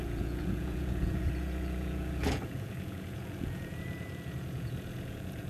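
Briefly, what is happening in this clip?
Small boat's outboard motor running steadily at low revs.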